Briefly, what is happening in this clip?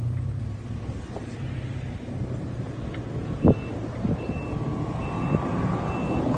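A hatchback car driven hard through a dirt slalom comes closer and grows louder.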